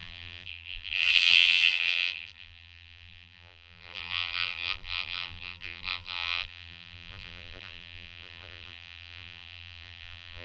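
A brief loud rushing splash about a second in, then a couple of seconds of rapid clicking and scraping, as a small yellow perch hooked on a tiny crankbait is played at the side of a canoe.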